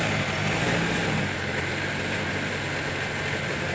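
Typical industrial lockstitch sewing machine running steadily at speed with its presser foot raised, turning the bobbin winder to fill a bobbin. This is a test run to check how noisy the machine is.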